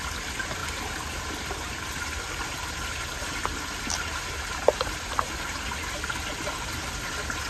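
Spring water trickling steadily, with a few light clicks around the middle.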